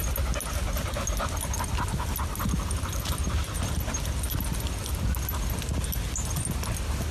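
Dogs panting as they trot along a path, with soft irregular thumps of footsteps.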